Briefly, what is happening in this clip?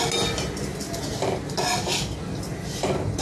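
Perforated steel ladle scraping and clinking against a steel kadhai as it stirs semolina and sugar, in a series of irregular strokes.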